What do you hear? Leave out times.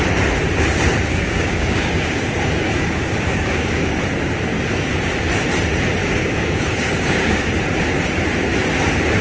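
Onboard running noise of an R46 New York subway car crossing a steel bridge at speed.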